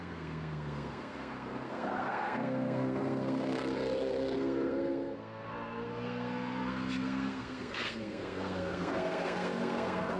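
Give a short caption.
Prototype Ford Mustang Shelby GT350's 5.2-litre flat-plane-crank V8 revving hard as the car accelerates past. Its pitch climbs in repeated pulls, each falling away at a gear change, several times over.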